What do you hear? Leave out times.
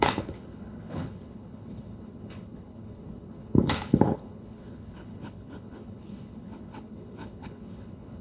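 Pencil scratching faintly on sketchbook paper while drawing, broken by sharp knocks.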